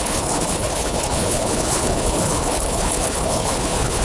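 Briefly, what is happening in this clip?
Steady outdoor water noise, an even hiss with no calls in it.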